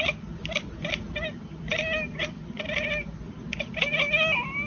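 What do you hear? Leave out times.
Long-haired black cat giving a long run of short meows and chirps, dozens of brief calls one after another, some gliding up and down in pitch.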